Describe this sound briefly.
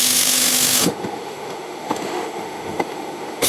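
Handheld semiconductor pulse laser welder firing on 2 mm stainless steel.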